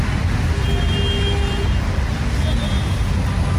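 Steady low rumble of city traffic on the surrounding roads, with faint, indistinct voices of people walking nearby.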